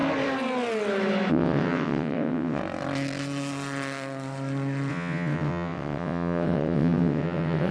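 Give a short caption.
Ford GT GTE race cars' 3.5-litre twin-turbo V6 engines passing at racing speed.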